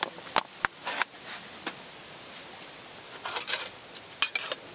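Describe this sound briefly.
Light metal clinks and knocks of titanium camping mugs and a lidded mug pot being handled.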